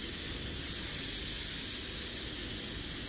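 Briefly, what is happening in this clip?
Compressed-air spray gun spraying car paint: a steady hiss of air and atomised paint.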